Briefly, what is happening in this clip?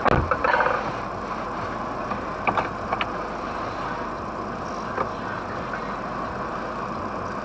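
A car idling, heard from inside its cabin as a steady hum.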